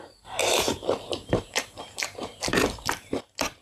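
Close-miked mouth sounds of someone chewing spicy aalu nimki, a crunchy snack coated in chilli sauce: an irregular run of crunches, the loudest a little under three seconds in.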